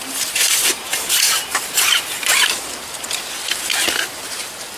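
Short crisp clicks and rustles at uneven intervals, about a dozen, as a freshly caught snakeskin gourami on a tegek pole line is swung in and handled.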